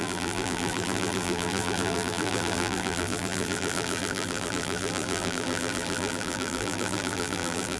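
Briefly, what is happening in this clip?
Several antique engines running together at once, a loud steady overlapping mechanical clatter with no pause.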